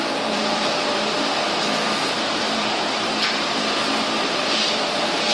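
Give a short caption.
Steady whirring noise from a running machine, with a faint constant hum, unbroken throughout.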